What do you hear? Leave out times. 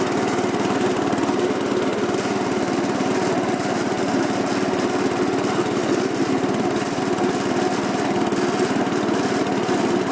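Gravely Commercial 10A walk-behind tractor's engine running steadily at speed, driving its MA-115 snowblower attachment as it throws snow.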